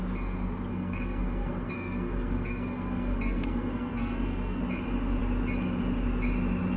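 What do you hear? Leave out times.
Diesel locomotive-hauled train approaching, its engine running steadily and growing gradually louder.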